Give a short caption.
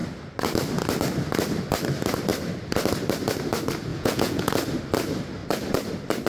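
Fireworks going off on the ground.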